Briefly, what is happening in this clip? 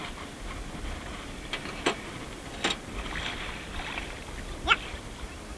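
Short knocks and squeaks of hands on a floating stand-up jet ski's fibreglass hull, its engine off, over faint background noise.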